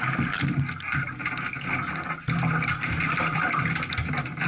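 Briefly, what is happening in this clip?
Hands scrubbing a wet cat in shallow bathwater in a bathtub.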